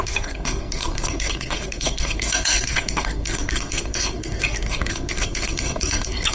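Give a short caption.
Metal fork stirring mayonnaise and pressed garlic in a ceramic bowl, a quick continuous run of scraping and clicking strokes against the bowl.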